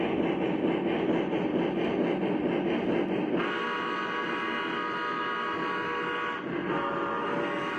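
O scale model of a Santa Fe 4-8-4 Northern steam locomotive running, its sound system giving a rhythmic chuff, then blowing its steam whistle: one long blast about three seconds in and a second, shorter blast after a brief break near the end.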